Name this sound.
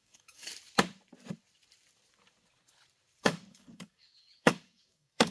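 chopping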